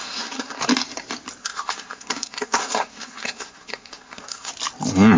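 Chewing a mouthful of chips with garlic sauce: soft eating noises, with small scattered clicks and rustles from a polystyrene takeaway box being handled. A brief hum of voice comes near the end.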